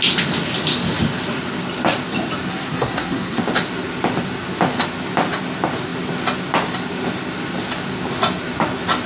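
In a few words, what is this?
tap and cleaver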